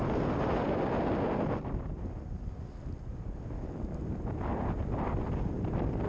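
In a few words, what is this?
wind noise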